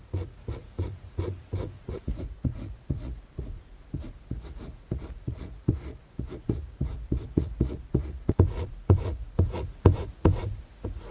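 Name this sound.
colored pencil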